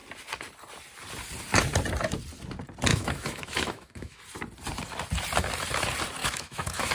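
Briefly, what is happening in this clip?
Sheets of paper rustling and sliding as they are handled and sorted on a work table.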